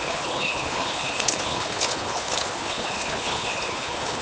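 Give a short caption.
Small songbirds at feeders calling.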